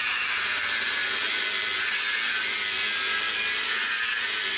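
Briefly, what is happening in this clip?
Angle grinder with a cut-off disc cutting through the steel shell of an LG hermetic refrigerator compressor: a steady high whine with grinding.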